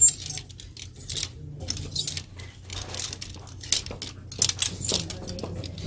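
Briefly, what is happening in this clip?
Clear plastic clothes hangers clicking and clacking against one another and sliding along a metal clothing rack as they are pushed aside one by one. The clicks come irregularly, in small clusters.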